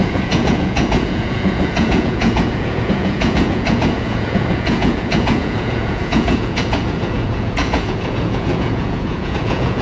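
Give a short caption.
Electric passenger trains passing. A local train's traction motors whine in several steady tones over the rumble and clicks of its wheels.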